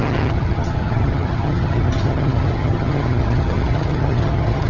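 KiHa 47 diesel railcar's engine idling, a steady low hum heard inside the passenger cabin. A higher hiss cuts off abruptly about half a second in.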